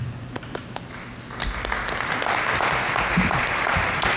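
Audience applauding: a few scattered claps at first, then steady applause filling in about one and a half seconds in.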